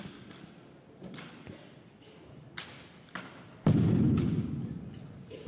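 Drill rifle being spun, slapped and caught by hand in an exhibition drill routine: a string of sharp smacks and clicks, then one loud thud about three and a half seconds in that rings on through the gym's echo.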